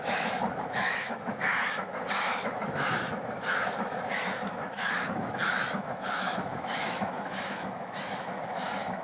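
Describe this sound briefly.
Steam locomotive working hard with a train.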